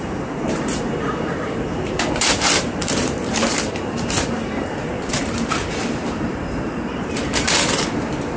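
A cat pawing and shifting about in a fabric mesh laundry hamper full of clothes: a few brief rustles and scratchy swishes, loudest about two and a half seconds in and again near the end.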